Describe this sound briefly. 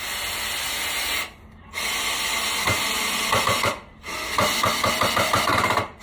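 Tool work on trellis material.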